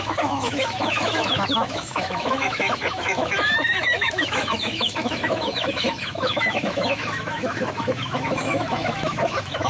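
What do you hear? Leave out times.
A large flock of chickens clucking and calling continually while feeding together at trays, with many short sharp ticks throughout.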